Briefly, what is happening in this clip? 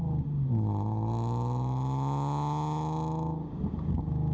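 Audi A4 3.0 Quattro's V6 heard at the tailpipe of its custom exhaust while driving: the exhaust note climbs in pitch as the car accelerates and falls back as it eases off, several times over.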